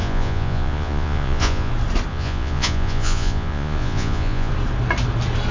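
Steady low engine drone of a Thames passenger boat, heard inside its enclosed passenger cabin, with a few short sharp clicks scattered through it.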